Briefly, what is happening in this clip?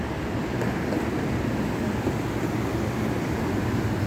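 Street traffic noise: a steady rumble of vehicle engines.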